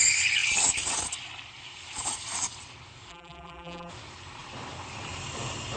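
Espresso machine steam wands frothing milk in two stainless steel pitchers: a loud hiss of steam for about a second and a half, two more short hisses a little after one and a half seconds in, then a quieter steady hiss.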